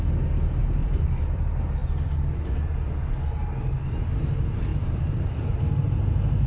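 Inside a moving city bus: the steady low rumble of the engine and drivetrain, with road noise and a few faint rattles.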